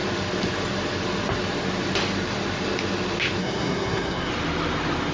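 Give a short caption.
Wooden spoon mixing rice and toppings in a metal lunchbox: soft squishing with a few short clinks against the tin.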